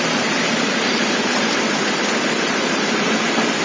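Steady background noise, an even hiss with no distinct events and no speech.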